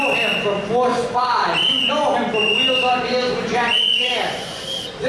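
Speech: a man announcing, with several long drawn-out words.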